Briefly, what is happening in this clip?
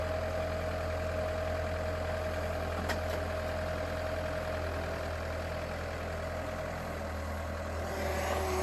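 Bobcat S185 skid steer's diesel engine running steadily while it carries a heavy beam on its forks.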